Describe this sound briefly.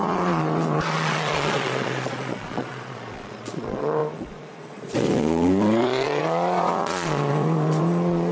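Mercedes-Benz W205 C300's turbocharged four-cylinder engine through an Armytrix valved exhaust, accelerating hard in Sport+ mode. The note climbs, drops sharply at each upshift and climbs again, over several runs.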